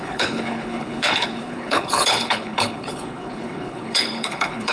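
Metal table knife and fork clinking and scraping against a plate while cutting a braised chicken thigh: about ten sharp, irregular clinks and short scrapes.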